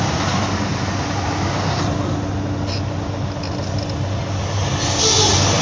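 Scania 113 truck's six-cylinder diesel running steadily, heard from inside the cab on a slow downhill run. About five seconds in the road noise grows louder and a hiss joins it.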